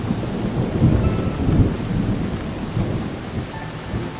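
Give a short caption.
Thunderstorm: a rolling rumble of thunder over steady rain.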